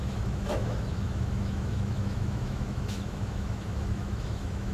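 A steady low hum, with a faint click about two-thirds of a second in and another about three seconds in.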